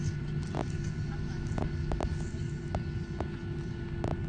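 Steady hum inside a Boeing 737-800's cabin while taxiing, from the jet engines at idle, broken by about half a dozen short sharp clicks and knocks, the loudest a little past four seconds in.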